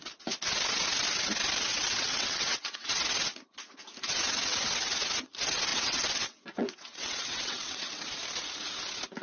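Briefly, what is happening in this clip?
Sandpaper rubbed by hand along a wooden dowel handle, in long spells of sanding with short breaks between them.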